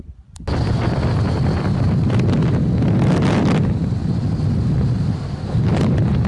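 de Havilland DH-83 Fox Moth biplane heard from its open cockpit in flight: the Gipsy Major engine runs steadily under heavy wind rush on the microphone, starting abruptly about a second in. The plane is on approach for a touch-and-go landing.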